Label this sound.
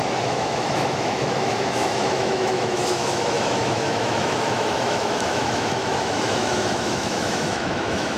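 train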